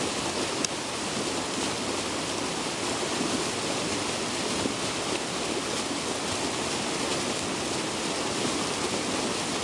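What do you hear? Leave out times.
Steady rushing noise of a snowboard run in bad weather: wind on the microphone and the board sliding over snow.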